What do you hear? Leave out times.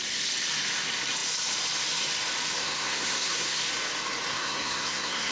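Water poured into a pot of hot oil with fried onions and spices, setting off a loud sizzling hiss of steam that starts at once and slowly dies away as the oil cools.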